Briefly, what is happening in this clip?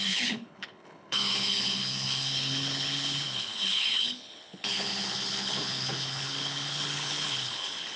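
Maktec handheld circular saw running and cutting a row of shallow kerfs across a thick wooden block.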